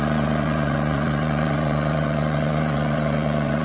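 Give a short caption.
Intimidator SP7015 stump grinder's engine running steadily.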